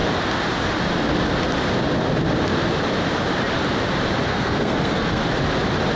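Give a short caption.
Steady hiss of heavy rain in a thunderstorm.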